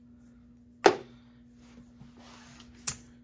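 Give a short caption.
Casino chips being picked up and set down on a felt blackjack table: a few separate sharp clicks.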